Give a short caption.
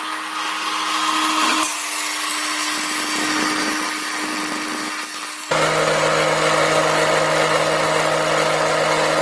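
Woodworking machines running, in a string of short cuts with a steady motor hum.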